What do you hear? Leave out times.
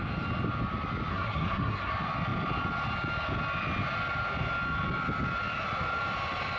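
Boeing B-52 Stratofortress's eight jet engines running as the bomber rolls along the runway: a steady rumble with a high whine on top, slowly growing louder as it comes closer.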